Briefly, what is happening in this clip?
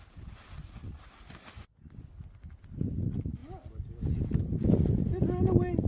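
Rustling and crinkling of a foil rescue blanket being handled close to the microphone, in dense, irregular bursts. After a cut, quieter rustling continues with brief indistinct voices.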